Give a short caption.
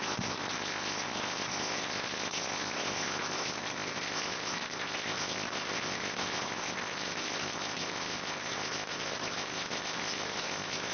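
Steady hiss with many faint crackles and ticks running through it, like rain on a surface, carried over a video call's audio.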